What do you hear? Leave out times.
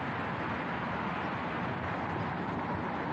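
Street traffic noise: a steady hiss of vehicles on the road.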